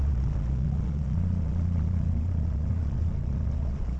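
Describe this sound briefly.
Outboard motor of a jon boat under way, a steady hum with the rush of water and wind.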